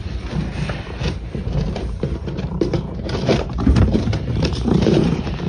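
Rustling and crinkling of cat-food packaging, with scattered light taps and clicks as the food is handled. The taps come thicker and louder about three and a half seconds in.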